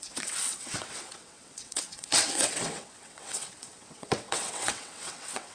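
A Mora knife slitting packing tape on a cardboard box, with scraping, tearing and rustling as the box is handled. A sharp click just under two and a half seconds in is the loudest sound.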